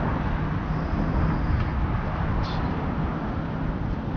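Steady low rumble of road traffic, with wind buffeting the microphone.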